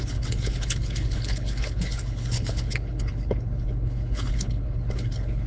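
Aluminium foil crinkling and rustling as it is peeled back from a corn on the cob, the crackles densest in the first half, over the steady low hum of the car's engine idling.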